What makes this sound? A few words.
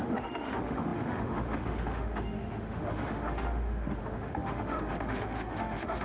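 reversing alarm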